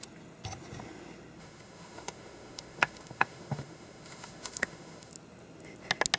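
Scattered light clicks and taps from a video camera being handled while its framing is adjusted. There are a few sharp clicks about two and a half seconds in and a quick cluster near the end.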